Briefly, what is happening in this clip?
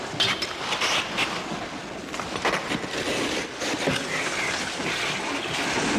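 A caver's climbing gear and boots knocking and scraping on ice and rock: a string of irregular sharp knocks and cracks.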